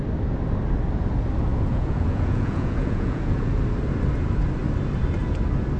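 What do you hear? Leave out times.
Steady city street traffic noise with a constant low rumble, heard while walking along the sidewalk.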